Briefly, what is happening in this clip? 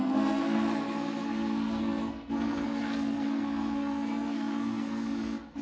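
Norfolk & Western J-class 4-8-4 steam locomotive 611 running away down the track with a low rumble.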